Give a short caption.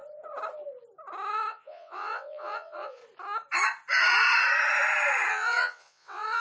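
Chickens clucking in a run of short calls.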